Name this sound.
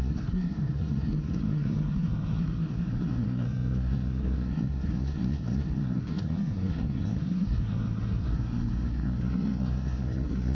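motorcycle engine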